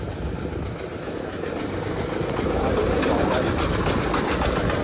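Two-wheel power-tiller tractor's engine chugging with a fast, even knock, heard alongside a motorcycle's running engine while overtaking. The chugging grows louder and is loudest a little past halfway through, as the motorcycle draws level with the tractor.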